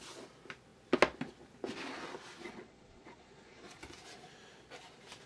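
A cardboard gift box being handled and its lid opened: a sharp knock about a second in, then a brief rustling scrape and a few light clicks.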